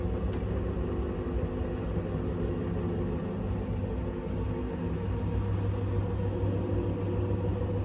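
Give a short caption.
LG 7 kg front-loading washing machine in an interim spin, the drum turning and picking up speed with a steady motor hum.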